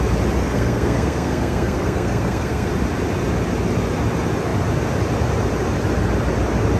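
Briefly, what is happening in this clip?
Conveyor car wash tunnel equipment running around a car: spinning brushes and water spray make a steady rushing noise.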